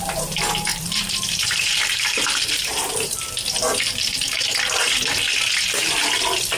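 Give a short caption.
Battered fish pieces deep-frying in hot oil in a metal wok: a steady sizzle with many small crackles, the fish fully cooked and being scooped out of the oil.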